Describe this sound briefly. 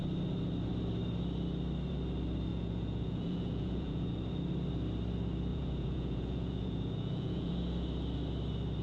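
Beech 18's twin radial engines and propellers droning steadily in flight, heard from inside the cabin.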